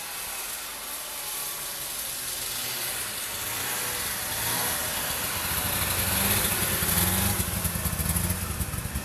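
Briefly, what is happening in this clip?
1971 Ski-Doo Valmont twin-track snowmobile's two-stroke engine running as the sled drives past.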